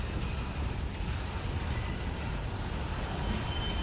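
Freight cars (covered hoppers, tank cars, open hoppers) rolling past on the rails: a steady low rumble of steel wheels on track, with a faint thin high tone near the end.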